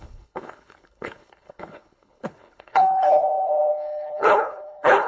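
A two-note doorbell chime rings about halfway through, a higher note then a lower one, both ringing on and fading. Then a dog barks three times, loudly.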